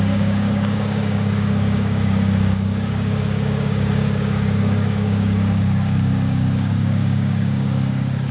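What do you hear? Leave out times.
Mitsubishi Lancer Evolution VIII GSR's turbocharged 4G63 inline-four, fitted with Tomei camshafts and an aftermarket muffler, idling steadily.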